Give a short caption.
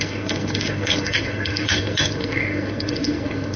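Metal feeding tweezers clicking and scraping against a glass dish of ground meat in irregular taps, some in quick clusters.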